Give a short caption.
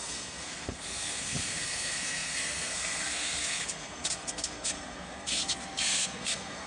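Union Pacific GE wide-cab diesel locomotives (C44-9W and C40-8W) rolling slowly at low throttle, with a steady engine drone.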